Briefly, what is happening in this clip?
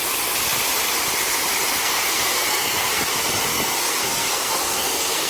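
Walk-through arch fountain, rows of water jets spraying across a walkway and splashing down onto the wet deck and into the lake: a steady rush of falling water.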